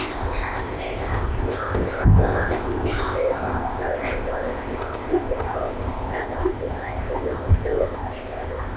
甲子蘭酒文物館, Yilan City - Tourism Winery
Walking through the Tourism Winery, Very hot weather, Many tourists
Sony PCM D50+ Soundman OKM II
Yilan City, Yilan County, Taiwan